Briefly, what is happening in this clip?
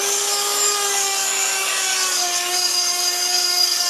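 Craftsman plunge router switched on.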